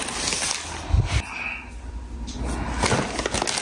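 Plastic shrink wrap on a case of bottled water crinkling and rustling as it is pulled open and the bottles are handled, with a low thump a little over a second in.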